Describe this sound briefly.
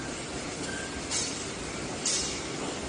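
Heavy forging hammer running in a steady mechanical rumble.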